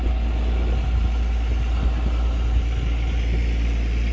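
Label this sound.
tractor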